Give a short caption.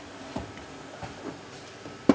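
Large stainless-steel stockpots knocking and clanking as they are set down and shifted on an electric stove top. A few light knocks come first.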